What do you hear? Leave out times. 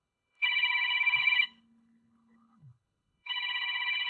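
Telephone ringing.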